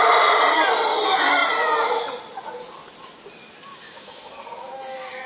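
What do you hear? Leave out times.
Mantled howler monkeys roaring in chorus from the trees.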